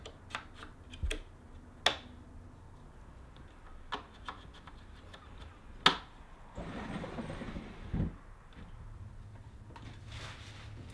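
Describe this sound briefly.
Hand tools and fittings tapping and clicking while brush-pile carriers are fitted to a sash window frame, with a run of rapid clicks.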